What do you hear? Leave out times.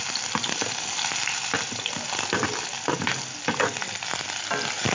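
Sliced red onions frying in hot mustard oil in a stainless steel pan.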